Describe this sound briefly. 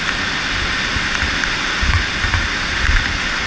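Whitewater rapids rushing steadily, with gusts of wind rumbling on the microphone and a few sharp clicks.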